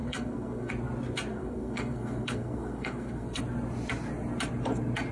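Carved cuckoo-and-quail wall clock ticking steadily, about two ticks a second.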